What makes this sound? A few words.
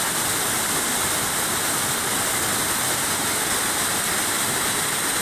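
stream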